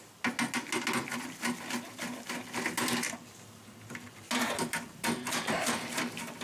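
Phillips screwdriver turning out a motherboard screw from a steel desktop PC case: two runs of rapid clicking, with a short pause between them.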